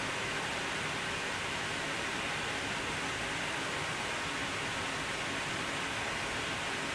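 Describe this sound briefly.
Steady hiss and hum of running lab equipment, even throughout, with a faint steady high whine.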